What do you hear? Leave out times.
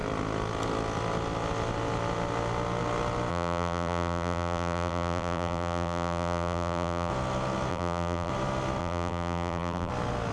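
Racing kart engine under hard throttle, its pitch climbing steadily as the kart accelerates.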